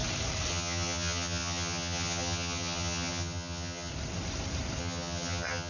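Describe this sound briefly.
Chopped onions sizzling in oil in a non-stick pan while being sautéed, stirred with a wooden spatula.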